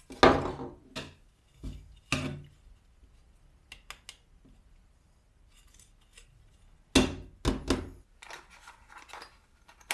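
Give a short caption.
Scattered knocks, clicks and metallic clinks as a steel knife, metal socket parts and plastic pieces are picked up, fitted together and set down on a workbench, with quiet gaps between.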